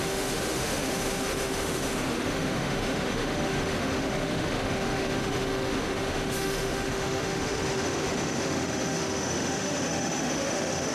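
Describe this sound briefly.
HONOR Seiki VL-66A CNC vertical lathe machining a brake drum: a steady mechanical running noise with a held mid-pitched tone.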